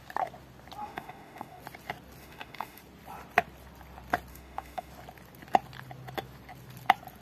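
Rottweiler gnawing a pork bone: irregular sharp crunches and clicks of teeth on bone, about one or two a second, the loudest near the end.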